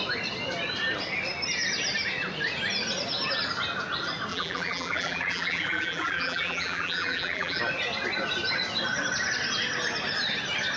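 Many caged white-rumped shamas singing at once: a dense, unbroken overlap of fast, varied whistled phrases and trills.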